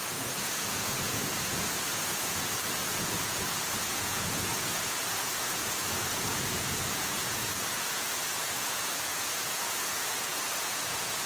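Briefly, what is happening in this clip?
Heavy rain falling in a steady hiss.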